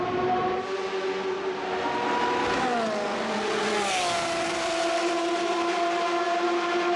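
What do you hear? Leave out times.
Porsche 911 RSR racing car's flat-six engine pulling hard.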